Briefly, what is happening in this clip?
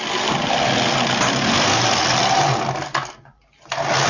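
Knitting machine carriage pushed across the needle bed and back, knitting two rows.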